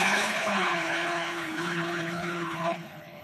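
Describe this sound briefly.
Motocross dirt bike engine running hard close by, its pitch wavering as the throttle opens and closes.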